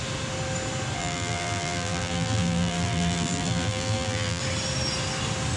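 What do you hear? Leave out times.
Road traffic running at a railway level crossing while the barrier arm rises, with a steady high tone throughout.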